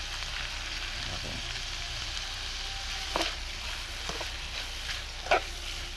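Shrimp, squid and vegetables sizzling steadily in a nonstick wok while being stir-fried with a plastic spatula, with a few sharper clicks of the spatula against the pan, the clearest about three and five and a half seconds in.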